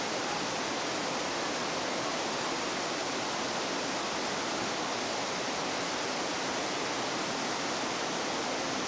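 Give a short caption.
Whitewater rapids rushing steadily over rocks.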